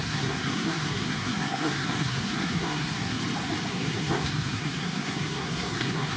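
A boat's motor running steadily at idle, with water sounds under it.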